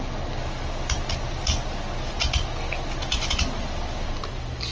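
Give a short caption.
Carving knife cutting small chips from a wooden figure blank.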